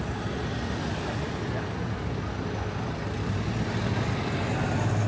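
Road traffic running close by: the steady rumble of cars, vans and taxis moving along a busy city street, a little louder near the end.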